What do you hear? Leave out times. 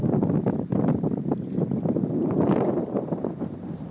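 Wind buffeting the microphone in loud, uneven gusts.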